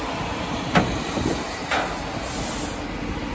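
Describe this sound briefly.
Scattered metal clicks and taps from a screwdriver working on the screws and panels of a metal LED display cabinet, over a steady low rumble.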